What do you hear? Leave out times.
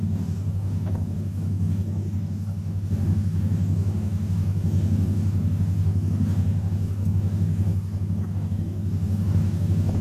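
Motor boat's engine running steadily while under way, a constant low drone with an even pulse, over a hiss of wind and water rushing past.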